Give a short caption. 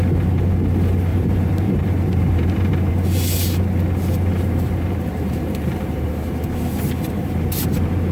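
Vehicle engine heard from inside the cab while driving slowly through snow.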